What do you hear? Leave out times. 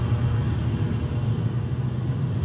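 A low, steady rumble.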